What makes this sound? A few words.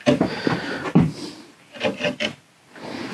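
hand saw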